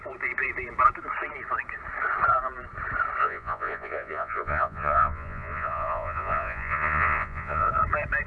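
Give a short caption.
Voice of a distant station received over HF single-sideband radio and played through a Yaesu FT-857D transceiver's speaker: thin, band-limited speech, with multipath echo on the signal.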